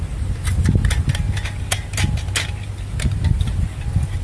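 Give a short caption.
Thin metal parts of a folding camping wood stove clinking and clicking as they are handled and fitted together, in scattered light clinks.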